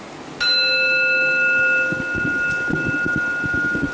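A bell struck once, about half a second in, ringing on with several clear tones that slowly fade, the higher ones dying first. In the second half a few low knocks sound under the ringing.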